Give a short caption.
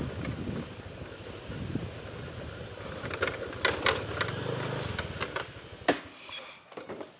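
Low rumbling wind and movement noise on a phone microphone carried along at walking pace, with scattered clicks and taps.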